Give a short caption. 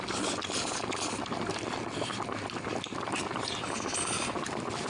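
Thin noodles being slurped and chewed, with a few longer slurps and many small clicks and knocks throughout.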